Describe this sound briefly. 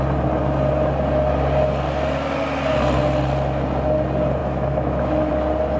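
John Deere 4024T four-cylinder diesel engine of a skid steer running steadily, with a constant whine above the engine note.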